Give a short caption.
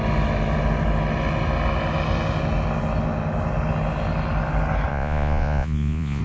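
Powered paraglider (paramotor) flying overhead, its engine and propeller running with a steady drone that holds its pitch.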